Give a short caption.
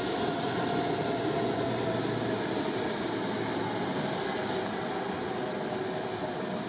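Airbus A330's jet engines running at high power with a loud, steady rush and a high whine. The aircraft is swinging round at the runway end and its jet blast is building for the take-off.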